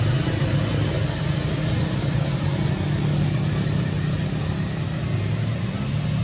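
Steady low rumble under an even hiss, with no distinct events.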